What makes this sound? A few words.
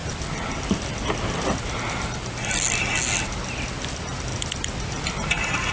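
clicks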